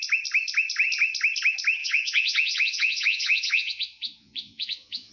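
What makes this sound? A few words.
songbird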